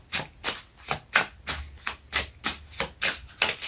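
A deck of reading cards shuffled by hand: a steady run of quick card strokes, about three to four a second.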